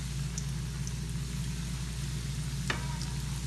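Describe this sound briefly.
Rings of churro dough frying in hot oil in a frying pan, with a steady sizzle and fine crackle.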